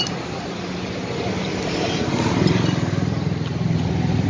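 A metal spoon clinks once against a ceramic bowl just after the start, with a brief ring. Under it, the steady low rumble of a motor vehicle engine running.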